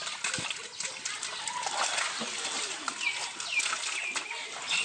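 Water splashing as fish thrash in a cast net gathered in shallow pond water and are grabbed out by hand. The splashing is busy and irregular, with many short, sharp splashes and slaps.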